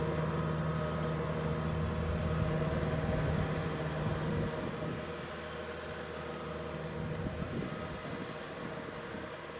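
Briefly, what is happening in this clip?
Kubota DC-70 Plus combine harvester's diesel engine running steadily.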